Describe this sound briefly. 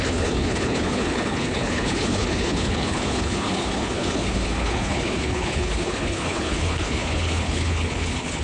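Lowa ET54 tram train running on wet street track: a steady rumble of wheels on rail with a low hum, loud as it passes close.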